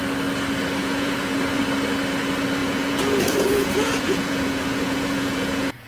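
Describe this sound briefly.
Steady machine-like hum: a constant low tone over an even hiss.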